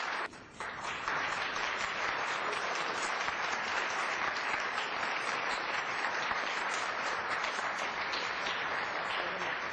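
Audience applauding steadily, with a brief drop in level about half a second in.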